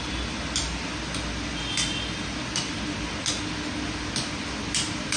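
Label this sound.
clicks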